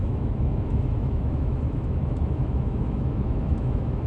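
Steady low rumble of a moving car's road and engine noise, heard from inside the cabin.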